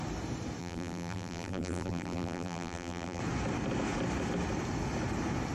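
Steady rushing noise of heavy rain and floodwater running down a street, a little louder from about two seconds in.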